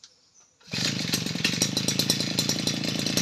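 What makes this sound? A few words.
brush cutter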